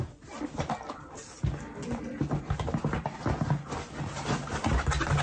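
Shoes knocking and clacking on a hard surface in irregular hard taps, the sharpest about one and a half seconds in.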